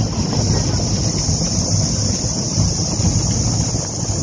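Wind rumbling on the microphone, with a steady high-pitched hiss or buzz running over it.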